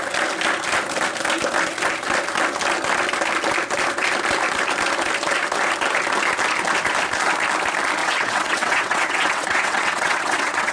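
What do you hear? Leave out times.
An audience applauding: many hands clapping in a dense, sustained patter that holds steady throughout.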